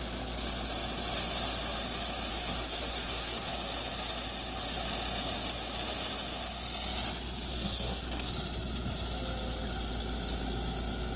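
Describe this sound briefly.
Diesel engines of heavy construction machinery, excavators and concrete mixer trucks, running steadily.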